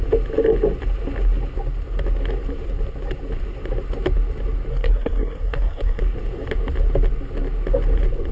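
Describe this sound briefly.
Wind and choppy water slapping against the hull of a stationary boat, heard muffled.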